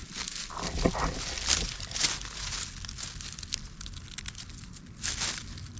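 Dry rustling and crinkling in irregular short bursts, loudest from about a second to two seconds in and again near the end.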